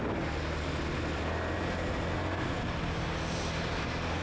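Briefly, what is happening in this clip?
Motorcycle engine running steadily under way, with road and wind noise.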